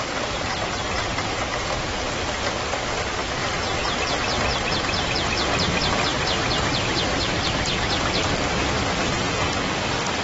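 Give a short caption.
Steady, even rain-like hiss.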